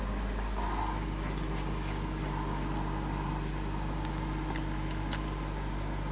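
Steady low hum with a few faint, short clicks.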